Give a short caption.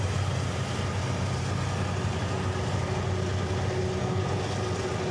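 Model trains running on a layout. First comes a quieter, even ripple of wheels rolling over the track.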